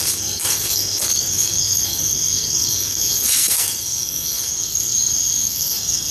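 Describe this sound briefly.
Crickets chirring steadily at night.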